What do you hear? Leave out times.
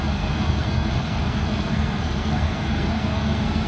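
Pair of WAG-9 electric locomotives running under load as they haul a freight train past at low speed: a steady, even low drone with rail rumble.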